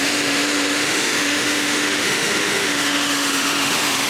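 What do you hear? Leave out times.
Diesel pickup truck engine at full throttle, pulling a sled.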